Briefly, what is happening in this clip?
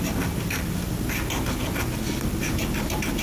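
A scratch-off lottery ticket being scratched, its coating scraped away in quick, irregular, faint strokes.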